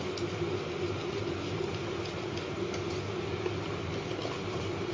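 Wire whisk beating thin besan (gram-flour) batter in a ceramic bowl: soft, steady wet swishing, to break up any lumps, over a steady low hum.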